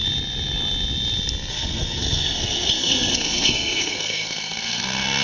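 Radio-controlled model airplane making a close pass with its engine running, several whistling Nerf projectiles mounted on it sounding high steady whistles. The whistles slide down in pitch as it goes by, about two and a half to three and a half seconds in, and the engine's hum comes through more plainly after.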